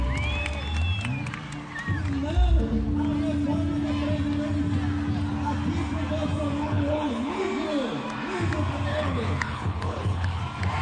Av. Paulista - Bela Vista, São Paulo - SP, 01310-200, Brazil - 15M - Manifestação Pela Educação Pública - Livros Sim, Armas Não
Gravação da Manifestação 15M - Contra Cortes na Educação Pública Brasileira e contra a Reforma da Previdência. Gravação do orador dizendo Livros Sim Armas Não. Gravado com Zoom H4n - Mics internos - 120°
Reconding of 15M Public act against expense cut in education proposed by Jair Bolsonaro and against the Social Security Reform presented by Paulo Guedes. Recording of orator singing Yes Books, No Guns. Recorded on Zoom H4n - Internal Mics - 120º
May 2019